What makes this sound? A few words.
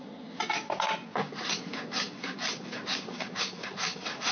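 hand tool scraping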